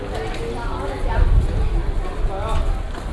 Baishatun, 苗栗縣通霄鎮 - Walk through the alley
Matsu Pilgrimage Procession, Crowded crowd, Fireworks and firecrackers sound, Walk through the alley in the village
Tongxiao Township, 白西68-1號, 9 March 2017, ~11:00